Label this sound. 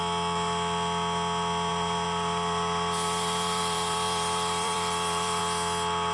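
air compressor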